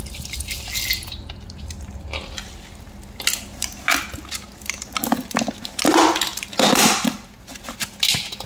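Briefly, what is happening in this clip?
A recycled cleaning-powder paste mix being poured, falling in irregular crunchy, wet clumps, with three louder bursts.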